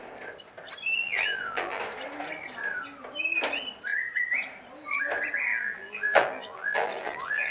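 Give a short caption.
Many caged songbirds in an aviary chirping, trilling and whistling at once, their calls overlapping without pause.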